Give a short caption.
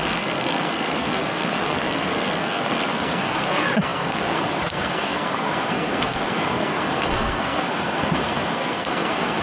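Flood-swollen mountain trout creek rushing steadily in high water.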